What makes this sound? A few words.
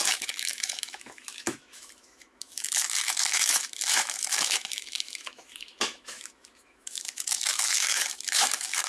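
card pack wrapper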